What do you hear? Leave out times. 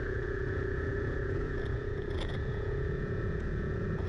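Honda CRF250 Rally's single-cylinder engine running at a steady, even speed on a rough dirt track, under a low rumble. A few light sharp clicks come and go.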